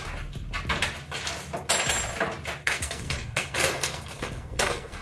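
Thin plastic membrane sheets from inside a Dell keyboard crinkling and rustling as they are peeled apart and lifted out, with small irregular clicks of plastic parts and a sharper clack about one and a half seconds in.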